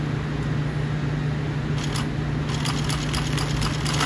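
New-Tech GC-9920D direct-drive double-needle post bed industrial sewing machine, humming steadily. From a little past halfway it starts stitching at speed through thick layered fabric, with a rapid, even ticking.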